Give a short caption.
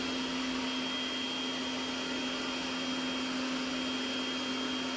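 Kärcher electric pressure washer running steadily while its lance sprays soap solution onto a motorcycle: a constant motor hum with a thin high whine over the hiss of the spray.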